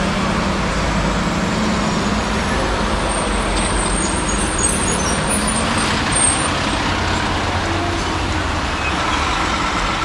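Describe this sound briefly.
City street traffic: cars and trucks passing on a wide avenue, a continuous rumble.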